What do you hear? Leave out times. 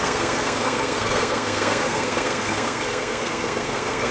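Sandblast gun hissing steadily inside a blast cabinet as abrasive is blown against a drill's housing parts, with a steady motor hum underneath.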